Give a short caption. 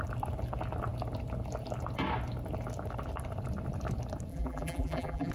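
Pot of chicken noodle soup simmering and bubbling while a black spoon stirs through it, knocking against the pot a few times. A steady low hum runs underneath.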